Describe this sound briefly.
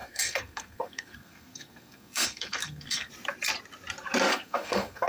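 Irregular plastic clicks and taps from a toy Thomas the Tank Engine train engine being handled, its plastic body pressed and fitted together by hand.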